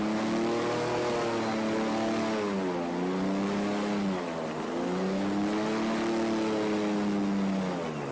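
Airboat engine and propeller running at speed. The pitch dips twice as the throttle is eased and reopened, about three and four and a half seconds in, then falls steadily near the end as the throttle comes off and the boat slows.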